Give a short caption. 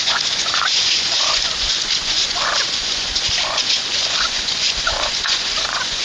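A flock of wild turkeys calling faintly while feeding.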